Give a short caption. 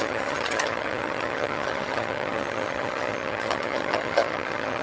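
Scattered small clicks and taps from hands handling a Bronica ETRS camera body and its prism finder, over a steady background hiss with a faint hum.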